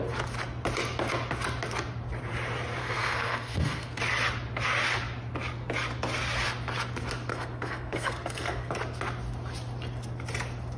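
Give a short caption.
A plastic spreader scraping and rubbing wet wood glue across thin white oak laminating strips.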